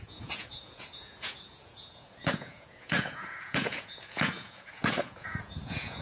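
Basketball dribbled on asphalt: a couple of seconds of only faint taps, then five sharp bounces in a steady rhythm about two-thirds of a second apart.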